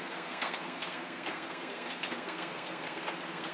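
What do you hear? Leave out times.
Solution boiling hard in a glass beaker on an electric hotplate: irregular crackling pops of bursting bubbles over a steady low hum.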